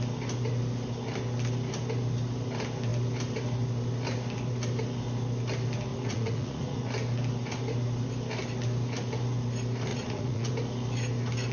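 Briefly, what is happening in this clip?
Old Atlas metal shaper running a light skim cut: steady motor hum under a repeating clatter with each stroke of the ram as the cutter planes the bottom of a steam-engine box bed.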